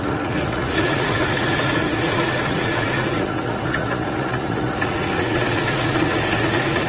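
A key held against a wire wheel brush spinning in a drill press: two stretches of harsh, steady scratching, each a few seconds long, with a fainter scraping between them. The wire bristles are brushing the cutting burrs off a freshly cut key.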